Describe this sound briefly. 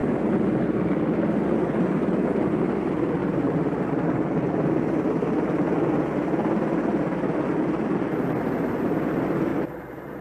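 Rescue helicopter hovering overhead during a winch hoist: loud rotor noise and wind.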